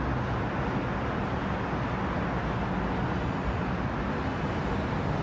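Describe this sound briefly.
Steady rumble of distant city traffic.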